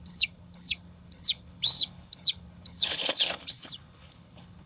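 Chicken chick peeping shrilly about twice a second, each peep rising and falling in pitch. About three seconds in comes a brief noisy flurry of flapping with a louder shriek, and the peeping stops just before the four-second mark.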